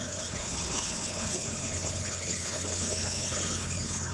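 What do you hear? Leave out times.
Small electric motor and plastic gear train of a 1/18 scale RC crawler whining under load as it climbs a rocky slope, the pitch wavering with the throttle.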